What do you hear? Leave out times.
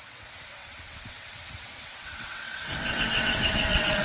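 Irish Rail 8100 class DART electric train approaching along the rails.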